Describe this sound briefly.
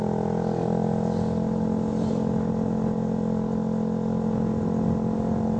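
Honda CB125R's single-cylinder engine through a LeoVince LV One Evo aftermarket exhaust, riding along a winding road.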